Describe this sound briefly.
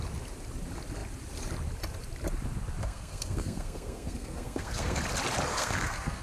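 Wind buffeting the microphone on a moving kayak.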